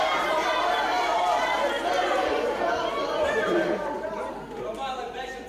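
Many people talking over one another: a loud babble of overlapping voices that eases off somewhat near the end.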